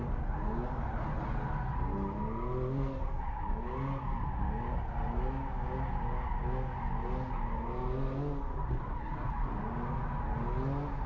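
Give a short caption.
BMW E46's petrol engine revving up and down over and over in first gear while the rear tyres squeal without a break, heard from inside the cabin. The rear differential is welded, so both rear wheels spin together and hold the skid.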